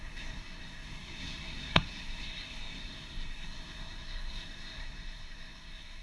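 Ocean surf washing onto a sandy beach as a steady hiss, with a single sharp click about one and a half seconds in.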